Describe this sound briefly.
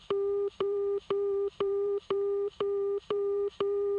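Outer marker beacon audio on the approach.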